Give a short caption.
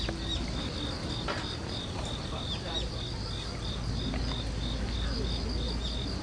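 Insects chirping in a steady, high-pitched train of rapid, even pulses, with a few light clicks of chopsticks against wooden plates.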